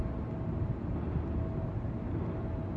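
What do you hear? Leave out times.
VIA Rail passenger train's diesel locomotive approaching, a steady low drone and rumble.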